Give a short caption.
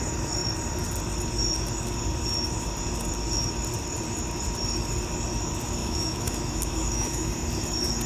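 A steady, high-pitched chorus of night-singing insects, a continuous trill with a regular pulse running through it.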